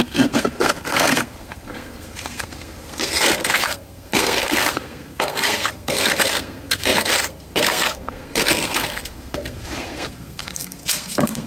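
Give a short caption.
Irregular scraping, crackling and knocking of a PVC pipe being handled and worked against the concrete edge of a water tank's opening.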